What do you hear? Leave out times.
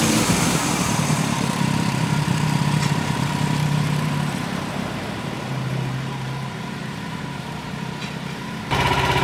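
Wood-Mizer LX55 band sawmill running: its gas engine and band blade make a steady mechanical sound.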